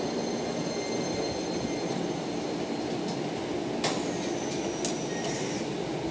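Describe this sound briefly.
Keisei electric commuter train pulling in and braking: its motors whine, falling in pitch as it slows, and the wheels click over the rail joints.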